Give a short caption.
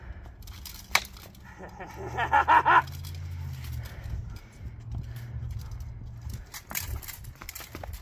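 Steel longswords clashing in sparring: sharp metallic clacks at irregular intervals.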